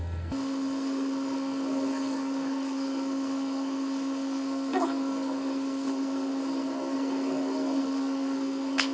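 A steady electrical hum, like a small motor or appliance running, starting and stopping abruptly, with two or three faint clicks.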